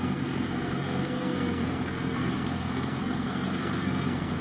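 Off-road 4x4's engine running steadily at low revs as it creeps through tall reeds, with reed stalks brushing and scraping against the body.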